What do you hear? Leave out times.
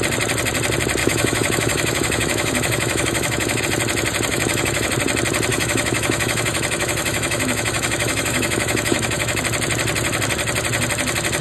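Embroidery machine running, its needle stitching at high speed with a fast, even mechanical clatter that holds steady throughout.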